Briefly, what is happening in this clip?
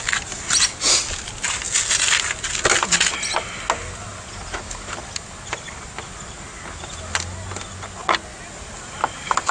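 Scattered small clicks and scrapes of hands and a screwdriver working loose the screws of a Bajaj Platina's plastic air filter box cover.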